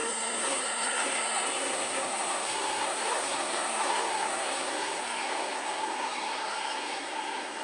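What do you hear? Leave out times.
First TransPennine Express multiple-unit passenger train running along the rails and drawing away.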